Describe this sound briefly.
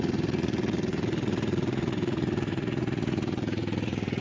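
Motorcycle engine running while riding on a gravel road, with wind rushing over the microphone.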